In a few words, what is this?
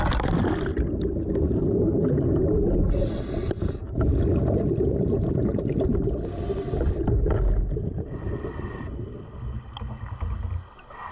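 scuba diving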